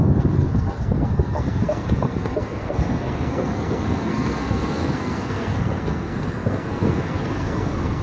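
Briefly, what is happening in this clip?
Alstom Régiolis regional train pulling out of the station and passing close below, a loud, steady running noise that swells and fades.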